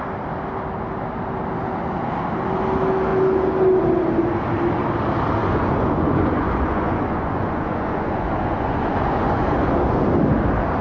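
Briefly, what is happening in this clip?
Steady road traffic: lorries, vans and cars passing with continuous tyre noise and engines.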